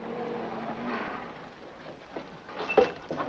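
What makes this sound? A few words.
jeep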